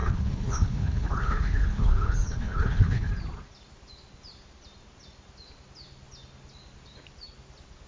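Low wind rumble on the microphone, with bird calls and high chirps over it. About three and a half seconds in the rumble cuts off suddenly, leaving a small bird's short high chirps, two or three a second, over quiet.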